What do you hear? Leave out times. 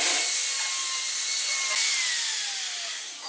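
Handheld electric router cutting grooves into a hardwood stair tread: a loud cutting noise with a high motor whine.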